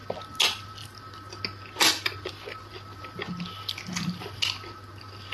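Close-up mouth noises of chewing eba with egusi soup, wet and smacking, with three sharp loud clicks about a half, two and four and a half seconds in.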